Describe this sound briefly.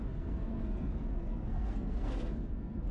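Pickup truck driving, heard from inside the cab: a steady engine drone with road and tyre rumble. The sound breaks off abruptly several times and resumes.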